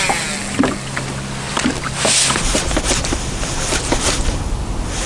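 A cast of a jerkbait on a fishing reel: a swish with the line whirring off the spool, falling in pitch over about a second, followed by scattered light clicks and taps.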